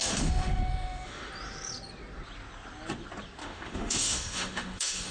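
Heavy footsteps thudding and rumbling on the planks of a wooden footbridge, with scattered sharp knocks and clacks from the fighters' swords and gear. A louder cluster of knocks comes about four seconds in.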